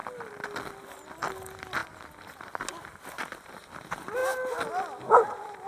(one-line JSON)
{"title": "Lučany nad Nisou, Czech Republic - huskies", "date": "2013-03-11 09:27:00", "description": "my dog communicated with huskies.cz", "latitude": "50.77", "longitude": "15.20", "altitude": "718", "timezone": "Europe/Prague"}